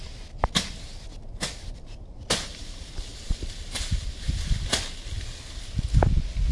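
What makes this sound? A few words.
knocks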